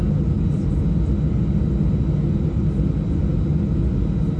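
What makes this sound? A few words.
jet airliner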